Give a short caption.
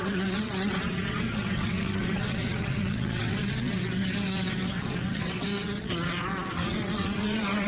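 Insects chirping and buzzing in a dense, continuous chorus, over a steady low hum.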